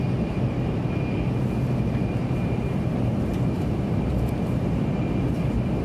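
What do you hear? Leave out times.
Cabin running noise of a 700 series Shinkansen at speed: a steady loud low rumble with a faint steady high tone.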